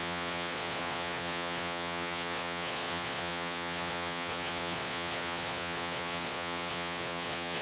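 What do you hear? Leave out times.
Heavy rain falling steadily on corrugated metal sheeting and wet ground, an even, unbroken hiss.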